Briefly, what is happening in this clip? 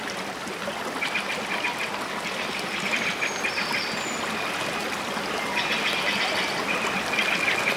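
Pond-side ambience: a steady hiss that slowly grows louder.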